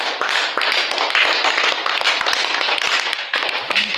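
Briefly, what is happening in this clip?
Children applauding, a dense steady clapping.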